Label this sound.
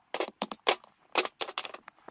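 firewood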